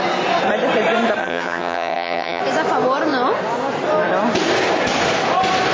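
Spectators chattering and calling out over one another in a large sports hall, with a couple of sharp knocks about four and a half seconds in.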